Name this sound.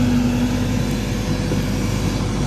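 backhoe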